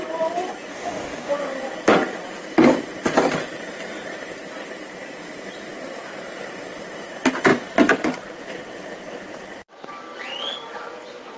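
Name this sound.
stove igniter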